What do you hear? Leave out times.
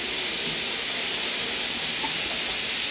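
A steady, even hiss that holds unchanged throughout, with most of its energy high up.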